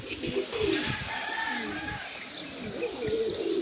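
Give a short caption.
Domestic pigeons cooing again and again, with a few short sharp knocks among the coos.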